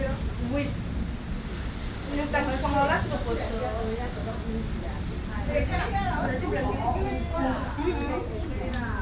tuman, Keelung - Tourist
A group of tourists of different nationalities in the pavilion to rest, Sony PCM D50 + Soundman OKM II